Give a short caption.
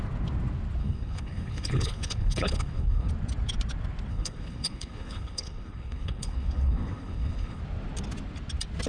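Hand tools and bolts clicking and clinking on metal while the gearbox cover of an Archdale horizontal mill is fitted and tightened, over a low rumble.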